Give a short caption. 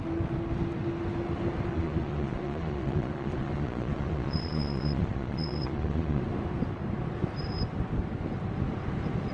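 Outdoor riding noise of rushing wind and passing road traffic.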